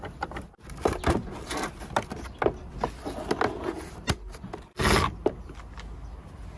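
Hard plastic knocks and clicks as an electric fan's plastic base cover is handled and fitted back on, with a short scraping rush a little past halfway.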